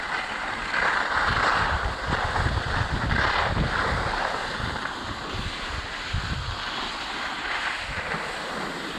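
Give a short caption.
Wind buffeting the microphone while skiing downhill at speed, with skis hissing and scraping over packed snow.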